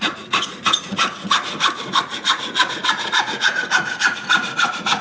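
Handsaw ripping a board of 3/4-inch pine along the grain, in quick, even strokes about three a second.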